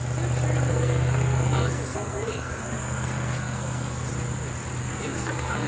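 Outdoor ambience: a steady high-pitched insect trill over a low steady hum. Faint voices talk in the distance from about one and a half seconds in.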